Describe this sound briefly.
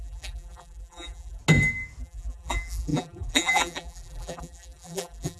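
Metal clinks and knocks from a bar being worked on a screw-type cylinder-liner puller set on a tractor diesel block.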